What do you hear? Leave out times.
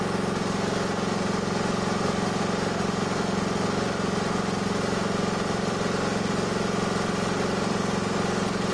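A Honda generator's small single-cylinder petrol engine runs steadily under test. Its output reads a bit low on voltage and hertz.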